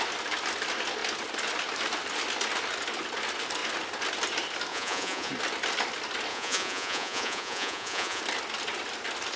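Mahjong tiles clicking faintly and irregularly as they are drawn and discarded on the table, over a steady background hiss.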